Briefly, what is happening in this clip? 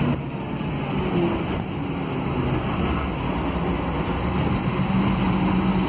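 Mercedes-Benz OM457LA diesel engine of an O500 UA articulated bus with a ZF Ecomat automatic gearbox, heard from inside the passenger cabin.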